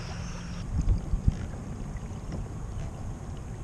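Outdoor ambience on open water: wind rumbling on the camera microphone, with a few low thumps of wind buffeting about a second in. Just before, a steady low hum and a high buzz cut off suddenly.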